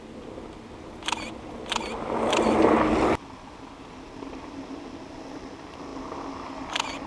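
Mountain bike tyres rolling over loose gravel, getting louder as a rider comes down toward the microphone, with several sharp clicks. The sound cuts off suddenly about three seconds in, then a second approach builds up again near the end.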